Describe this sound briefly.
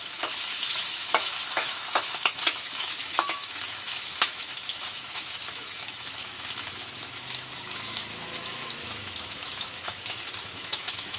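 Cubes of pork sizzling in hot oil in a metal wok, browning, while a metal spatula stirs them with frequent scraping clinks against the pan.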